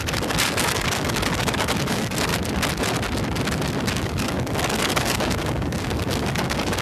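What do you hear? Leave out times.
Heavy wind buffeting on the microphone of a camera mounted on a moving motorcycle at road speed, with the bike's engine and road noise blended underneath.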